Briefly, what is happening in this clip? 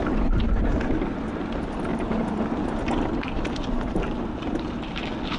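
Wind buffeting the microphone of a rider on an e-bike rolling downhill.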